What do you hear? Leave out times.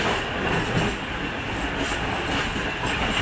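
Pakistan Railways Green Line passenger coaches running at speed, heard close from an open door: a steady rumble and rattle of steel wheels on the rails with frequent clicks over the rail joints.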